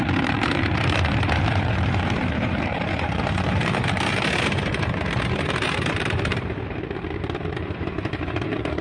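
Nine-engine Tianlong-3 first stage firing in flight, a continuous crackling rocket roar with a heavy low rumble, somewhat quieter from about six seconds in. The stage has broken loose during a planned static fire and is flying uncontrolled.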